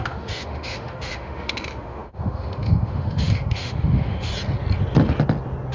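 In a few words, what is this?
spray can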